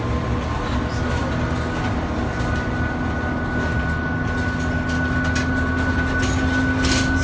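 Airport rental-car shuttle bus driving along, heard from inside: a steady low rumble of engine and road with a constant whine over it, and a few brief rattles near the end.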